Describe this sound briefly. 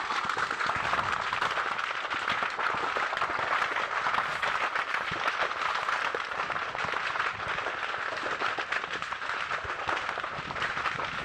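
Dry undergrowth and brush burning in an open fire, a dense, continuous crackling and popping of the flames.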